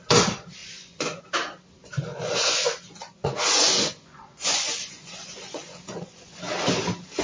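Cardboard box flaps being pulled open and folded back by hand: scraping, rustling cardboard in several short bursts, with small knocks and clicks as the box is handled.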